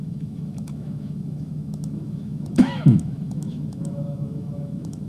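A few soft computer-mouse clicks over a steady low room hum. About three seconds in, a person clears their throat once, briefly and loudly, in two quick parts.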